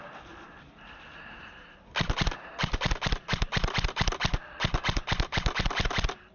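Airsoft guns firing rapid strings of shots in several bursts, starting about two and a half seconds in and stopping about a second before the end.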